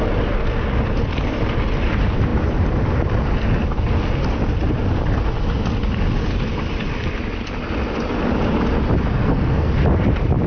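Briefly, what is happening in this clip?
Mountain bike on a rough forest singletrack: loud, steady wind buffeting the camera microphone over the rumble of tyres on the trail, with scattered knocks and rattles from the bike.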